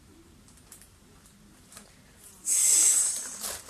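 Plastic mailing bag crinkling as it is handled: a sudden loud crinkle near the end, then a few softer rustles.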